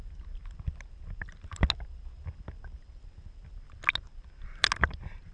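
Lake water sloshing and lapping against a camera held half-submerged at the surface, with a low rumble and irregular sharp splashes from a swimming dog nearby. The splashes come thicker near the end.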